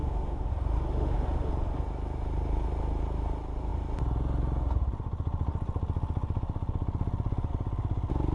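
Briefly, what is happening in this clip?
Royal Enfield Himalayan's single-cylinder engine running as the motorcycle is ridden, its note shifting several times with the throttle.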